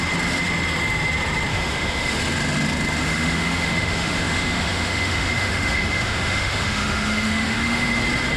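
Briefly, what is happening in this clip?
Junior Rotax 125 cc two-stroke kart engines at racing speed, their pitch repeatedly rising and falling as they rev out and back off. Heard from onboard a kart, under a constant rush of noise with a steady high whine.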